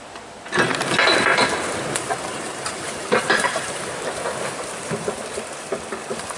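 A yoked bullock team walking past at close range: hooves crunching and snapping twigs and bark litter on the forest floor, with a light clinking of the draw chain. It starts about a second in, with the loudest crunches in the first few seconds.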